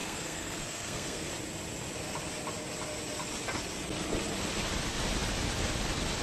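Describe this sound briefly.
Wood-cutting band saw running and cutting through wooden strips, a loud steady hiss-like noise that shifts several times as pieces are fed through the blade.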